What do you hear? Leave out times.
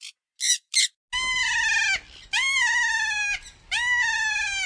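Pet parrots calling: first a long stretch of rapid, high, clicking chatter.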